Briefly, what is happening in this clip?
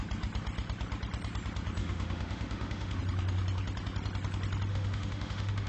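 A click.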